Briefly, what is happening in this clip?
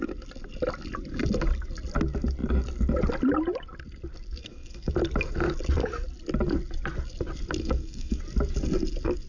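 River water sloshing and gurgling around a camera held underwater, muffled and bubbling, with many irregular knocks and thumps.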